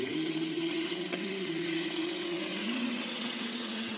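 Fish frying in hot oil in a karahi over a wood fire: a steady sizzle, under a steady low hum whose pitch shifts a couple of times.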